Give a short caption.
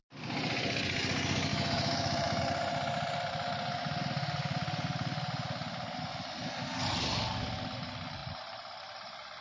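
Motor vehicles passing on a wet road, with engine sound that swells and fades and a steady hiss from tyres on the wet surface.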